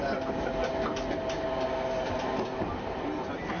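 Randen streetcar-style electric tram running along the track: steady motor whine over a running rumble, with a few clicks from the wheels over rail joints.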